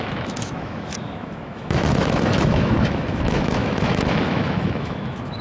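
Aerial firework shells bursting: the rumble of one burst dies away, then a sudden loud boom about one and a half seconds in, followed by crackling that slowly fades.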